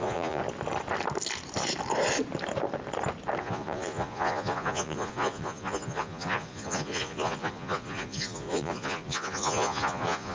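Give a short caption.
Close-miked eating of spicy kimchi pasta: noodles slurped in and chewed, a dense, continuous run of small mouth clicks and bites.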